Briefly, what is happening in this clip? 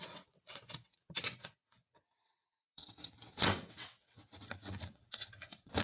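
Steel air rifle parts clinking, scraping and knocking as they are handled and fitted together.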